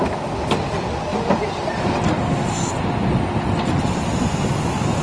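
Steady low rumble with a few light knocks scattered through it.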